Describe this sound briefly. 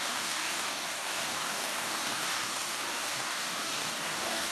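Fast-flowing muddy water rushing over rapids in a channel, a steady, unbroken rush.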